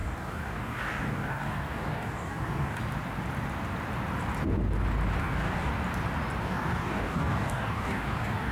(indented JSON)
{
  "title": "Parking Garonne, Chem. de la Garonne, Toulouse, France - bridge, metalic structure 2",
  "date": "2021-11-11 15:30:00",
  "description": "pont, structure metalique, trafic, voiture, oiseaux\ngoute d'eau du pont",
  "latitude": "43.62",
  "longitude": "1.40",
  "altitude": "121",
  "timezone": "Europe/Paris"
}